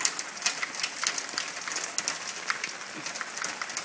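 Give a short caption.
Rainwater overflowing from a blocked downpipe hopper and split pipe, splashing and dripping down a brick wall.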